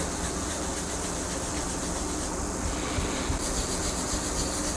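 Cloth rag rubbed by a gloved hand over a guitar body's wooden top, blending in colour: a faint, steady rubbing that grows a little stronger in the second half.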